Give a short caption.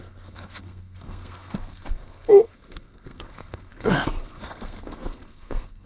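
Footsteps on rocky desert gravel, mixed with scattered knocks and rattles of saddle and pack gear on a saddled mule being handled.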